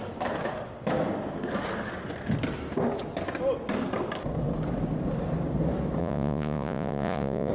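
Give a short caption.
Skateboard rolling on smooth stone and concrete, with repeated sharp pops, clacks and landings of the board as tricks are tried on a ledge.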